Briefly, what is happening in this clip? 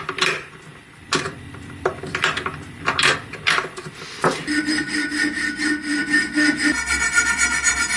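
Several light clicks and taps from small brass latch parts being handled.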